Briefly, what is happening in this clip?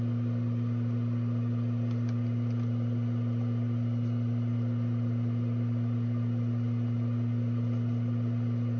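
A steady low electrical hum that does not change.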